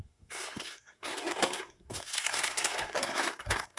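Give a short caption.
Paper crinkling and rustling as hands fold it over and press it down on a warm slab of peanut brittle mixture.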